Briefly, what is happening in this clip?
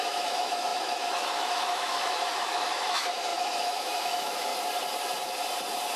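Steam locomotive letting off steam with a loud, steady hiss carrying a high ringing tone.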